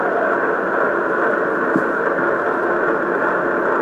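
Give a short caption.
Steady, muffled stadium crowd murmur from a shot put competition broadcast, with two faint clicks.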